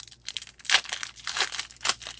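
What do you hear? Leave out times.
A foil trading-card pack of O-Pee-Chee Platinum hockey cards being torn open.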